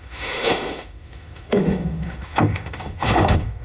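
Wooden chicken-coop door being handled: a scrape, then two sharp wooden knocks about a second apart, then another scrape.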